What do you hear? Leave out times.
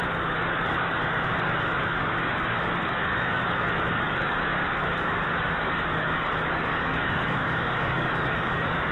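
JRC H8C quadcopter's motors and propellers buzzing steadily in flight, loud and harsh as picked up by its own onboard camera, with a steady low hum under a high whine.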